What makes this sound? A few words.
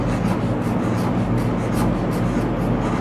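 marker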